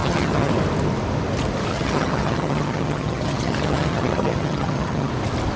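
Steady rush of white water around an inflatable raft as the crew paddles forward, with a few scattered paddle splashes.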